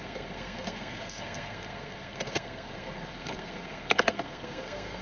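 Cardboard shipping box being handled: scattered light taps and clicks of fingers and tape on the cardboard, with a quick run of four sharp clicks a little over three and a half seconds in.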